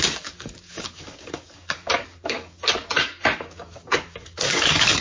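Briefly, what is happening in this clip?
A deck of tarot cards shuffled by hand: a run of quick clicks and flicks of card on card.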